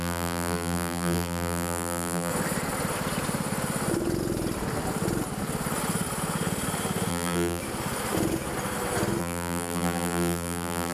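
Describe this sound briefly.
Junior go-kart's small petrol engine running at speed as the kart laps the track, heard loud and close from an onboard camera, with bumps and changes in pitch through the corners.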